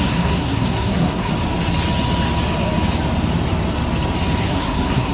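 Steady low rumble of heavy machinery, with a thin constant whine and a hiss above it.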